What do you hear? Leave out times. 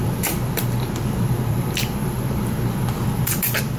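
Eating noises from a person chewing noodles picked up by hand: a few short, sharp mouth clicks and smacks.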